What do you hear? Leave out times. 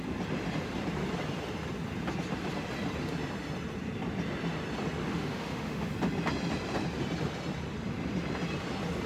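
Indian Railways passenger train passing close by.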